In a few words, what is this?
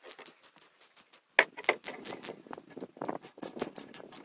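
ratchet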